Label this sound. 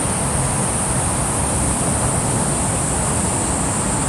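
birds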